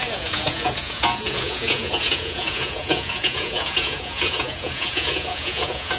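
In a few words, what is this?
wok stir-frying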